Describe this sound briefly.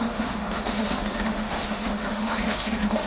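Chilled stout wort pouring in a thin stream from a hose into a stainless steel fermenter, splashing and foaming to aerate it, over the steady hum of the Blichmann Riptide transfer pump.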